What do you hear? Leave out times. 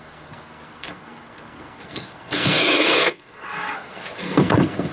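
A plywood nest-box divider being fitted into place: a series of short scraping, rasping sounds and knocks.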